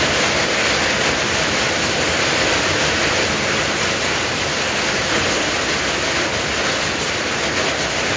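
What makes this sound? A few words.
propane torch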